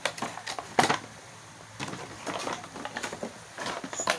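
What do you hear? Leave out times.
Plastic wrapping and paper packaging crinkling and rustling as they are handled, in irregular crackles.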